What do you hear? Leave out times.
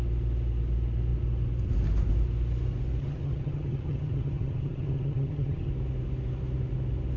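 Car cabin noise while driving on a wet, slushy road: a steady low drone of engine and tyres.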